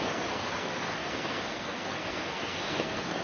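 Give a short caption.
Sea surf washing and breaking among shoreline boulders.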